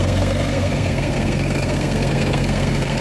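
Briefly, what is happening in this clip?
Diesel engines of a JCB 3DX backhoe loader and a farm tractor running steadily at idle while the backhoe loads earth into a tractor trolley.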